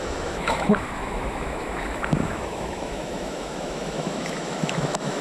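Creek water sloshing and lapping around a camera held at the surface, with a few light ticks and small splashes.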